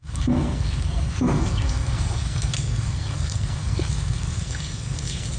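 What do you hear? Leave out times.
Metal tongs moving grilled pork on a wire rack over a charcoal fire, with a few light clicks over a steady low rumble.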